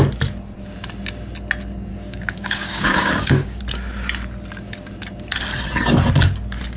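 A utility knife blade scraping down the groove of a chainsaw bar, in two scrapes about two and a half and five and a half seconds in, clearing out sawdust and oil. Scattered light metallic clicks from handling the bar and tools come in between.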